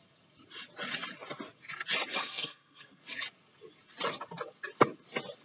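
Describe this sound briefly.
Hands handling and adjusting a chainsaw bar attachment on an angle grinder: faint irregular rustling and rubbing with several sharp clicks, the grinder not running.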